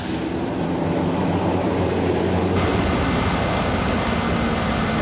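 Hydroplane's gas turbine engine spooling up and running, a loud rushing roar laced with steady high-pitched whine tones. It swells over the first second, then holds steady.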